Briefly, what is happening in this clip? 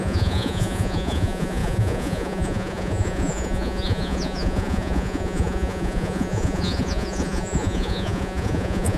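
River water running steadily over a stony bed, a constant even rush. Small birds chirp over it in short, high calls scattered through the whole stretch.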